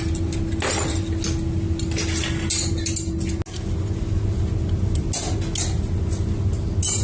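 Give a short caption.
Cast aluminium clothes hooks clinking and knocking as they are handled and worked with a metal blade: irregular sharp metallic clicks over a steady low hum.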